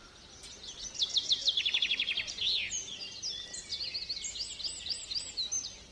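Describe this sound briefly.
Songbirds singing in trees.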